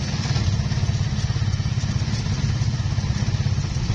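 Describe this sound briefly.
Motorcycle engine of a tricycle running steadily while under way, heard from inside the sidecar.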